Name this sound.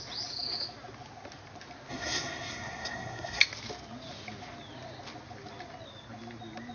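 bird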